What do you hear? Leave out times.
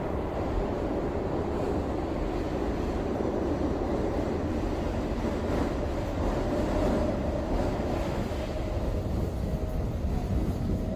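Keio 9000 series electric train running through a subway tunnel, heard inside the passenger car: a steady rumble of wheels on rails, with a faint steady whine that fades in and out.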